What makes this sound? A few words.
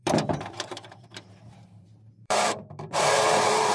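drill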